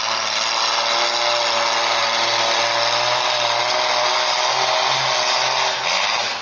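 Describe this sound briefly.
Farmall tractor engine pulling a weight-transfer sled, running hard and steady under load.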